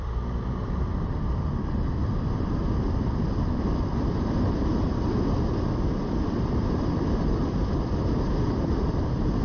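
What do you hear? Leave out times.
Car driving along a road.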